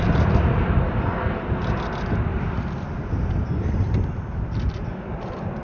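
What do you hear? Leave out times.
Boeing 787-8's twin turbofan engines at takeoff power as the airliner rolls, lifts off and climbs past. A whine slowly falls in pitch.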